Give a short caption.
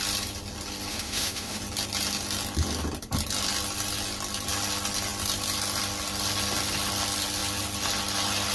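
Fractal burning on a wet cedar board: high-voltage current arcing through the soaked wood with a steady crackling sizzle over an electrical hum.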